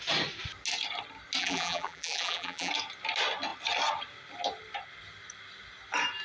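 Metal spoon stirring pasta in a water-filled aluminium saucepan, clinking and knocking against the pot's sides and bottom in a quick, irregular series. One last knock comes near the end.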